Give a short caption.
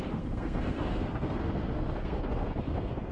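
Wind buffeting the action camera's microphone on a moving Honda ADV160 scooter, with engine and road noise underneath.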